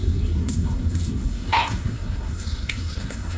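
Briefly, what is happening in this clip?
Nature ambience of a low, steady rush of flowing water with scattered drips and plops, one louder plop late on, and birds chirping briefly now and then.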